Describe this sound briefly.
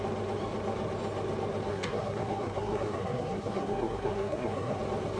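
Areca nut cutting machine running steadily, its motor giving an even mechanical hum.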